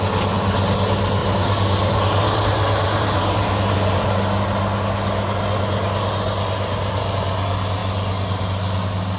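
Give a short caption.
Kubota DC60 rice combine harvester running steadily as it cuts standing rice: a continuous diesel engine hum under the noise of its cutting and threshing machinery.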